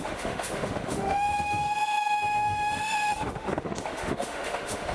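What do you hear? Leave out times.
Steam locomotive on the move, its wheels clicking rhythmically over the rail joints.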